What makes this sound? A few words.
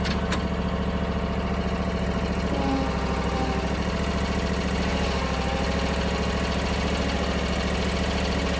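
lawn mower engine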